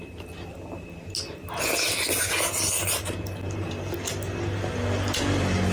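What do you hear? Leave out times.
Close-miked eating sounds: fingers squishing rice and curry together.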